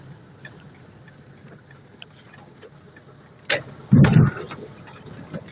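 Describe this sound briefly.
Inside a car rolling slowly on a wet street: steady low engine hum with scattered light ticks of raindrops on the windshield.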